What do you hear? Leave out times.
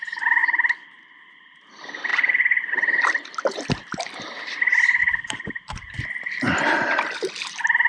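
Frogs calling in a chorus: short high notes repeated over and over, some overlapping. Through it come scattered clicks and a few splashes as a hooked brook trout is reeled in and netted.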